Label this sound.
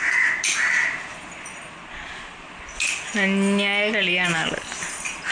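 calls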